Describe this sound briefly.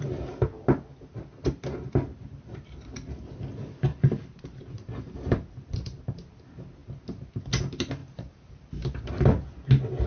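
A cassette deck tape transport mechanism being handled by hand: irregular small clicks, taps and rattles of its metal and plastic parts.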